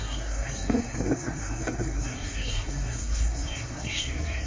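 Rural outdoor ambience: a few short bird chirps over a steady high insect hum and a low steady rumble.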